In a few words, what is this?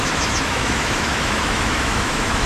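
wind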